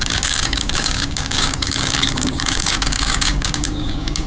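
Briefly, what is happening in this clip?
Layers of a plastic stickerless 3x3 Rubik's cube being turned rapidly by hand: a continuous, irregular run of quick plastic clicks and clacks as the faces snap round.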